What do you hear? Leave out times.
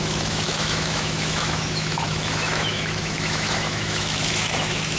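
Outdoor ambience.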